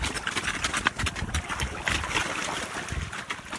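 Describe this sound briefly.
Continuous splashing and churning water, thick with small slaps and clicks, as giant snakeheads feed at the surface on small fish.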